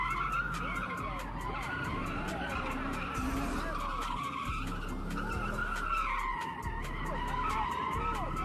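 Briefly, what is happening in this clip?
Pontiac GTO's V8 revving up and down while doing donuts, its rear tyres squealing in one long, wavering screech.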